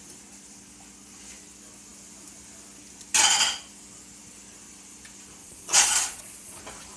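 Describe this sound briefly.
Dishes and cutlery clattering at a kitchen sink as dishes are washed, in scattered clinks and knocks with a few louder clatters, over a faint steady hum.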